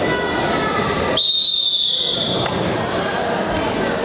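Referee's whistle blown once, a loud steady high note about a second long, starting the wrestling bout over the chatter of a crowd in a sports hall.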